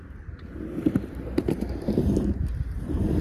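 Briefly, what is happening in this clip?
Skateboard wheels rolling on a concrete bowl.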